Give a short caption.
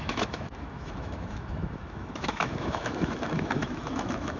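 Skateboard wheels rolling on a concrete sidewalk with a steady rumble.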